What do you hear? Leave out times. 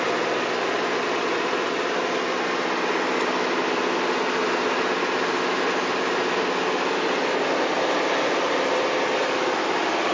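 Fire truck's engine running steadily as the truck drives, heard from inside the cab.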